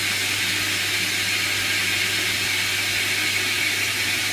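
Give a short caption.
Hotpoint washing machine running.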